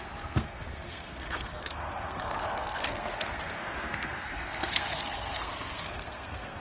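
Water sloshing and splashing at the side of an aluminium boat as a hooked channel catfish is fought to the surface and netted, with a sharp knock about half a second in.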